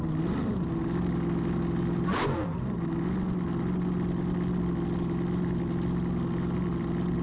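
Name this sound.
boat engine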